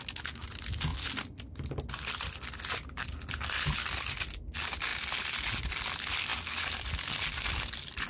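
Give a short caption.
Clear plastic bag wrapped around a motorcycle LED fog light, crinkled and pulled open by hand.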